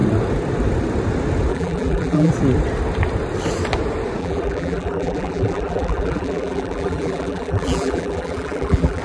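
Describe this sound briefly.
Yamaha YPJ-TC e-bike rolling along an asphalt road: a steady hum of tyre and wind noise, with a few light clicks.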